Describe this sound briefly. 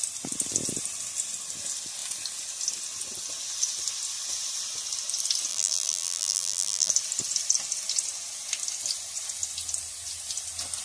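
Short scrapes and knocks of a slotted ladle lifting fried tapioca chips into a perforated metal strainer, in separate bursts with brief gaps.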